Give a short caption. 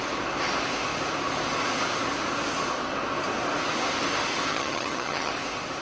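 Steady industrial rushing noise of a steel mill's billet reheating furnace.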